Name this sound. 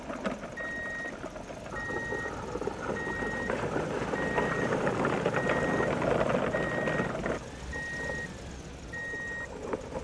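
reversing beeper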